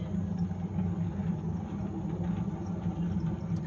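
Steady, engine-like mechanical hum from the gondola ride's drive machinery.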